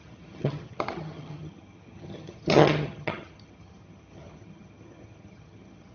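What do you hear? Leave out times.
Handling noise on a hard workbench as a circuit board and tools are moved, picked up and set down.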